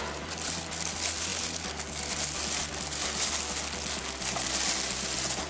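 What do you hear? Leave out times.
Clear plastic bag crinkling and rustling as a spinning reel is pulled out of it by hand.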